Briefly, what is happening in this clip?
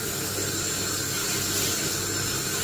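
Kitchen tap running steadily into a sink, starting suddenly.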